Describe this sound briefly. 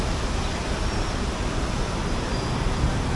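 City street traffic, heard as a steady wash of tyre and engine noise on wet pavement.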